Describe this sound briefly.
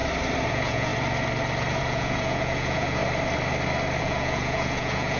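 Yamaha MT-07 motorcycle's parallel-twin engine running under way.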